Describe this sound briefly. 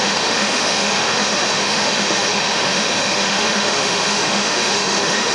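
CSX freight train of covered hopper cars rolling past at speed: a steady, loud rolling rumble and rattle of steel wheels on rail, with thin steady high whining tones from the wheels over it.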